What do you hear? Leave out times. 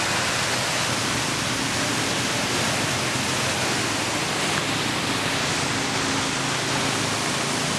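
Heavy monsoon rain falling steadily on a flooded street and trees, an even, unbroken hiss with a low hum underneath.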